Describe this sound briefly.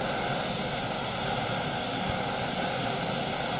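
Water at a rolling boil in a pot on a portable gas canister burner, with the burner's steady hiss.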